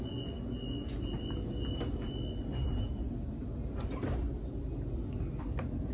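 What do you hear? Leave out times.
Sydney Trains electric passenger train heard from inside the carriage, a steady low rumble as it runs alongside a platform.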